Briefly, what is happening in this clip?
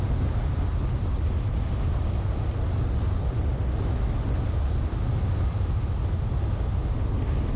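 Steady wind buffeting on the microphone over the low rumble of a car driving on the road.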